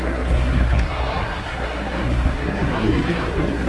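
Low, steady rumble of a parked safari vehicle's engine idling, with faint voices murmuring twice.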